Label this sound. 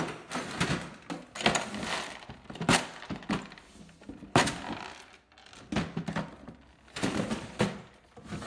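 Lego bricks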